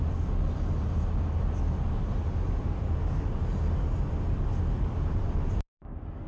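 Steady road and engine noise inside a minivan's cabin at highway speed: a deep rumble with a hiss of tyres and wind above it. About five and a half seconds in it breaks off for an instant and comes back a little quieter.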